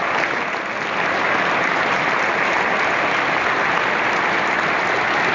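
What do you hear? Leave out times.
Large audience applauding steadily after a concert band performance.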